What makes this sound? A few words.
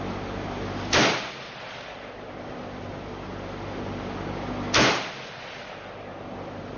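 rifle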